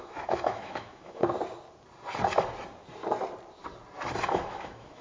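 Low-angle block plane taking repeated strokes across the end grain of a tiger maple board, about one stroke a second.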